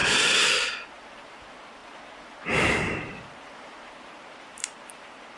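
A man sighing: two breathy sighs about two and a half seconds apart, the first the louder, followed near the end by two faint clicks.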